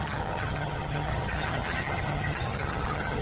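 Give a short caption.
Bobcat track loader's diesel engine running steadily under load as its hydraulic auger attachment drills a foundation shaft into the ground.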